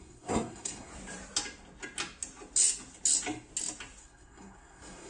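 Metal spanner turning bolts on a drill press base as they are tightened: irregular sharp metal clicks and clinks.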